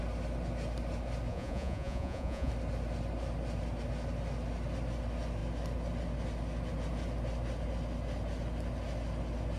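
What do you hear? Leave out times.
Steady low rumble with a constant hum, unchanging throughout and without speech.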